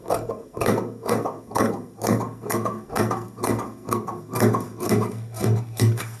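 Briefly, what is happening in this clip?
Tailor's scissors cutting cotton blouse fabric.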